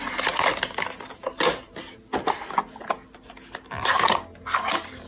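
Cardboard being handled: a token sheet slid into a small cardboard box and the tuck flap of another cardboard box worked open, with rustling scrapes and a few sharp taps, the sharpest under two seconds in and again near the end.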